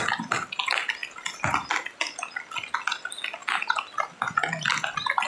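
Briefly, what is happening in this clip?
Water splashing and dripping in quick, irregular little bursts, with small knocks, as men work in the shallows at the edge of a log raft.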